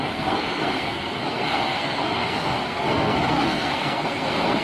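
Ocean surf breaking and washing in against a rocky jetty, a continuous rushing wash that swells louder a little after three seconds in as a wave breaks.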